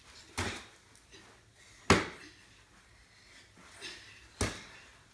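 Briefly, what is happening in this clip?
Punches with boxing gloves landing.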